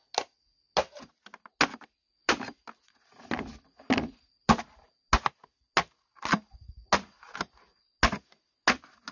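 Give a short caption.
Machete chopping into a green bamboo pole on a wooden stump.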